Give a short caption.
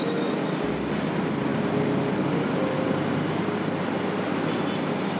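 Motorcycle riding along.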